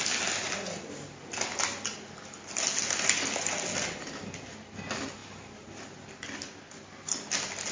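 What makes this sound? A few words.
chip crunching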